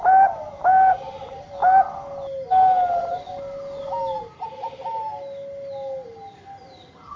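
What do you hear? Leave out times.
Bangkok-strain zebra dove (perkutut) singing.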